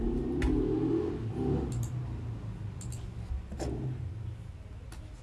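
A handful of light, scattered clicks and taps, as from a pen or mouse working on a desk, over a low steady hum.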